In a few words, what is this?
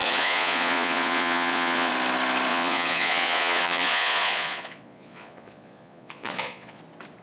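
drill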